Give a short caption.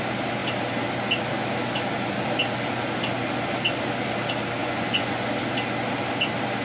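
Bus idling while stopped, a steady running hum and rush heard from inside the cab.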